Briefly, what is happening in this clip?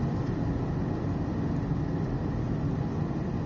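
Steady engine and airflow noise inside the cabin of an Airbus A319 in its climb after takeoff, with a steady low hum running through it.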